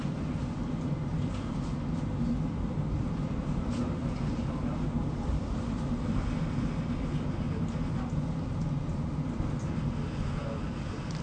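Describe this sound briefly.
Electric tram accelerating.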